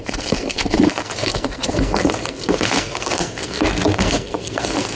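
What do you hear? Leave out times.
Blue painter's tape being peeled and ripped off a plastic pickguard sheet while the sheet is handled.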